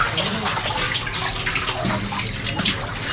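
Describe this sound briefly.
Strong current of water rushing steadily through a concrete sluice channel, with a couple of louder splashes as a person wades and moves about in it.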